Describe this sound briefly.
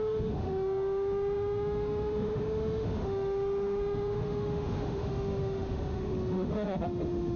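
Kawasaki ZX-6R inline-four sport bike engine at highway cruising revs under a steady rush of wind.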